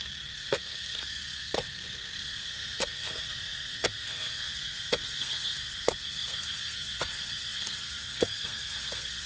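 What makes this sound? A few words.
knife digging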